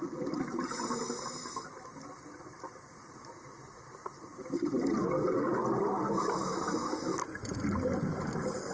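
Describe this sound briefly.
Scuba diver breathing through a regulator underwater.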